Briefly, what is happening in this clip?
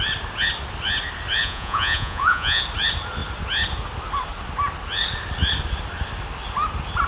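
Striated laughingthrush calling.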